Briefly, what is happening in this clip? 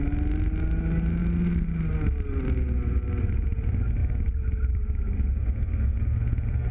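Rotax Junior kart's 125cc two-stroke engine, heard close up on board, revving hard under full throttle, its pitch repeatedly climbing as it accelerates and dropping away as it lifts off, lap after lap.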